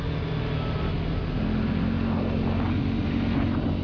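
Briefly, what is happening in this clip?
CFMOTO CForce 450L ATV's single-cylinder engine running at road speed, its pitch shifting up and down with the throttle, with wind rushing over the microphone.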